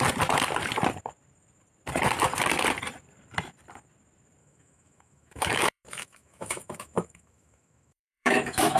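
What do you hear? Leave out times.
Handling noises from adding salt and gram flour to a steel mixing bowl: several bursts of scraping and rustling.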